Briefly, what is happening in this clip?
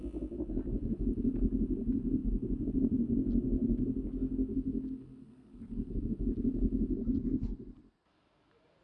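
A low, steady rumbling drone in three long stretches, each cutting off abruptly.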